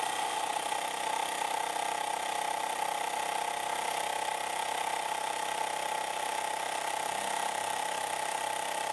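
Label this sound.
model steam engine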